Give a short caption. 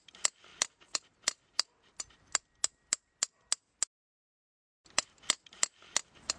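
Footsteps on a pebbly, rocky beach.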